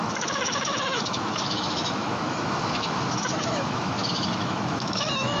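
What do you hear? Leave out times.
Domestic cat chattering at birds it is watching through a window: many short runs of quick, twittering chirps and clicks with brief pauses between them. This is the excited hunting chatter of a cat that sees prey out of reach.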